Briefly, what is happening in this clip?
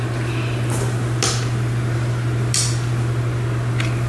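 Irregular small clicks of toggle switches and push buttons being pressed on a wooden toy busy board, a few louder snaps among them, over a steady low hum.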